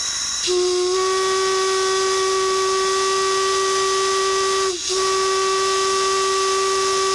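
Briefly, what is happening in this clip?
Steam whistles on a multi-whistle manifold blowing amid loud steam hiss. A high, shrill whistle sounds first.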